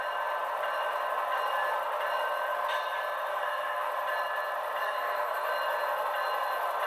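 HO scale ET44AC Tier 4 GEVO model locomotive running slowly along the track, a steady, even running sound that holds the same level throughout.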